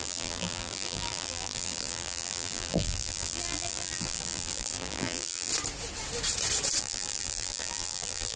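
A small hand-made metal fishing lure being rubbed by hand on 1000-grit sandpaper for the final polishing pass: faint back-and-forth scratching with scattered light clicks, quicker in two runs in the second half.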